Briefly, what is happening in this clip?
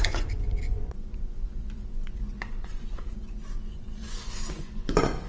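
Wooden box pieces being handled and fitted together by hand: a run of light knocks and clicks with wood rubbing against wood, over a steady low background hum.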